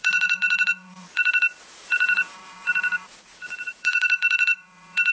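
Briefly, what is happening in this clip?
An iPhone alarm ringing in repeating groups of sharp beeps, with a low buzz alongside.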